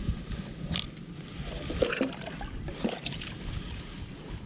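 Lake water sloshing and splashing against the bamboo poles of a raft, with a few short splashes as a hand dips into the water.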